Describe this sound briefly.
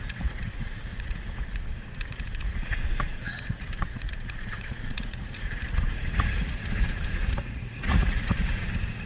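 Mountain bike riding fast down a dirt singletrack, heard from a camera mounted on the rider: a steady rumble of tyres and rattling bike parts over the rough trail.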